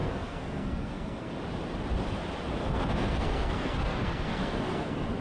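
Sea waves washing against a rocky shore, with wind buffeting the microphone; the wash swells louder about three seconds in.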